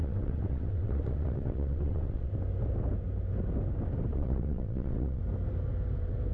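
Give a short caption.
Yamaha TDM900's parallel-twin engine running low and steady while riding.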